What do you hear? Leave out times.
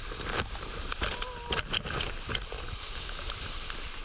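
Sea water sloshing and splashing against a waterproof camera held at the surface, over a constant low rumble of water and wind on the microphone.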